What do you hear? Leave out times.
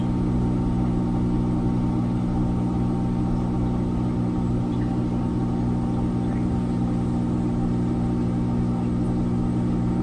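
Steady low electrical hum of several pitches at once, unchanging throughout, typical of a reef aquarium's pump or powerhead motor.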